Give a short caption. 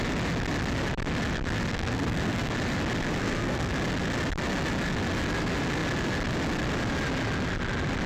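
Loud, steady rush of wind and road noise on the microphone of a bike-mounted camera at highway speed, with a faint high whine running through it.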